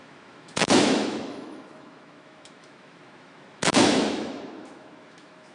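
Two single shots from a converted Saiga AK-pattern rifle, about three seconds apart, each ringing out in the reverberant indoor range, with faint clinks in between.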